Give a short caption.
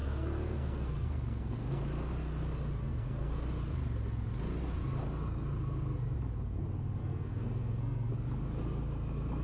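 ATV engine running under way on a trail ride, a steady low drone that shifts in pitch and load.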